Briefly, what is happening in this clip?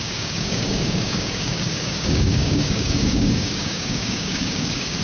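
Steady heavy rain with thunder.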